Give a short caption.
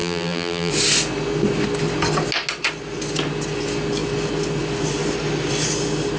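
A steady low electrical hum under quiet mixing of flour and salt in a plastic bowl.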